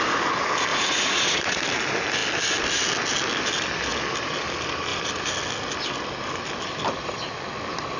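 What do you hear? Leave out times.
G scale live-steam locomotives running on garden railway track: a rapid mechanical chuffing and rattling with steam hiss.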